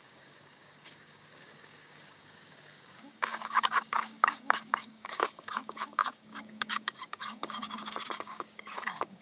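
Metal spatula stirring chicken curry in a steel kadai, scraping and clinking against the pan in quick irregular strokes that start about two and a half seconds in.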